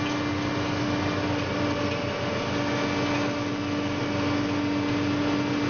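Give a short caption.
Dredging crane's engine and hydraulics running steadily, heard from inside the operator's cab while it works a clay clamshell grab.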